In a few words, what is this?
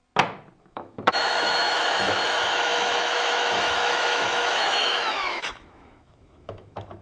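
cordless drill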